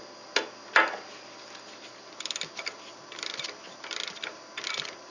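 A ratchet wrench clicking in four short runs of quick strokes as the hydraulic reservoir's drain plug is tightened back in on a Scag Tiger Cub mower. Two sharp knocks of the tool come in the first second.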